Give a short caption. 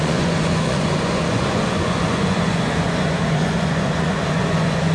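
Jet engines of a Boeing 737-800, CFM56-7B turbofans, running at low taxi power as the airliner taxis past: a steady loud rush of engine noise.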